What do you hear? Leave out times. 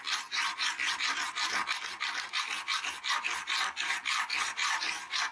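A hand file scraping back and forth over a small brass sword guard in quick, repeated strokes, shaping its cut-outs.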